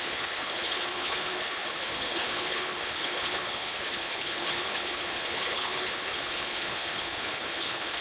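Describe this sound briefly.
Large electric angle grinder running under load, its disc grinding the steel edge of a lawn mower blade to sharpen it. The motor hum wavers slightly as the pressure on the blade changes.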